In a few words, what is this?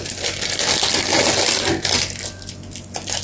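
plastic wrapper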